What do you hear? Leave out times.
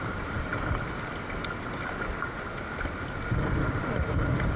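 Steady rush of a shallow, fast stream running over a rocky bed.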